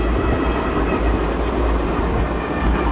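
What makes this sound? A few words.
miniature train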